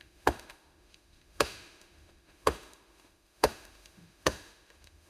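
Hatchet chopping into a log: six sharp strikes, about one a second.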